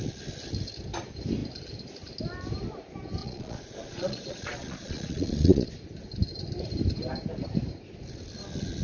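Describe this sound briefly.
Spinning reel being cranked to retrieve line on a fishing rod bent under load.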